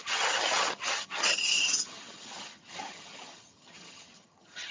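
Abrasive finishing pad scrubbing over a painted metal file cabinet's drawer front, wearing back a rust-effect finish. Several rubbing strokes come in the first two seconds, followed by fainter rubbing.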